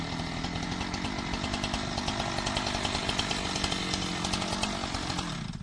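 Chainsaw engine idling steadily after a cut, fading out near the end.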